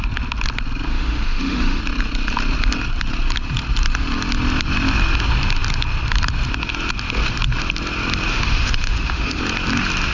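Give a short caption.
Off-road rally motorcycle engine running with its pitch rising and falling, under heavy wind rumble on the microphone. Frequent sharp clicks and knocks, typical of stones and ruts on a rough track, run through it.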